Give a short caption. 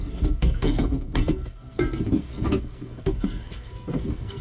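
Irregular metallic clinks, clicks and knocks with brief rustling as a braided stainless-steel faucet supply line and hand tools are handled and disconnected under a kitchen sink.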